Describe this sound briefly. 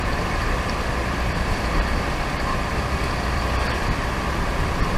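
Steady sea ambience aboard a sportfishing boat: an even hiss of wind and water over a continuous low rumble.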